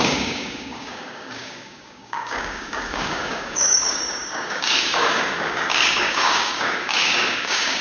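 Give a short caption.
Table tennis rallies: the orange ball clicking back and forth off the rackets and the table in quick runs of sharp ticks.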